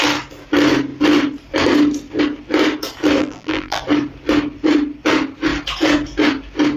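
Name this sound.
ice chewing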